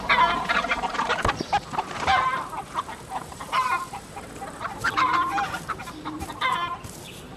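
Chickens clucking, with a string of short calls through the whole stretch and one sharp click about a second in.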